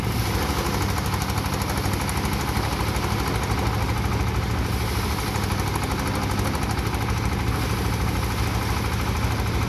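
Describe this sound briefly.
Engine-driven paddy thresher running steadily while threshing rice, its engine and drum making a continuous low rumble with a rapid flutter.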